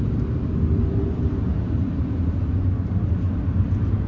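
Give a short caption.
The BMW E46 320's petrol inline-six idling steadily, a low even hum. Over it come scattered light clicks and knocks from the owner's manual and glove box being handled.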